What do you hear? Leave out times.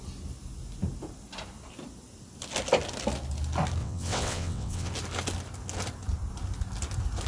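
Scattered clicks and rustling from a plastic bag of frozen hash browns being handled and cut open with a knife, with footsteps on a wooden deck.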